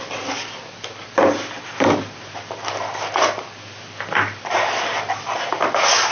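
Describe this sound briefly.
Cardboard box and packing being handled while a riflescope is unpacked: irregular knocks, scrapes and paper rustles as the scope, lens caps and box are lifted out and set down on the table.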